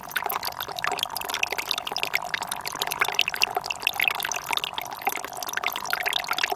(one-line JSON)
{"title": "Source-Seine, France - Seine spring", "date": "2017-07-29 15:45:00", "description": "The Seine river is 777,6 km long. This is here the sound of the countless streamlets which nourish the river. Here the water gushes from a so small hole that it makes sounds like fittings encountering serious problems !", "latitude": "47.50", "longitude": "4.71", "altitude": "429", "timezone": "Europe/Paris"}